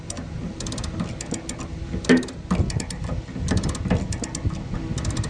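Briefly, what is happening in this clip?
Rapid metallic clicking and clanking from a dent-pulling tool hooked to a rod in a truck cab's dented door pillar, as the bent metal is worked out.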